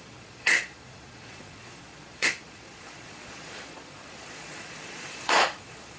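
Two sharp finger snaps about two seconds apart, followed by two hand claps about a second and a half apart.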